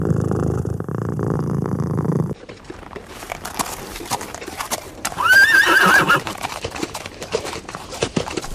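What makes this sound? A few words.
zebra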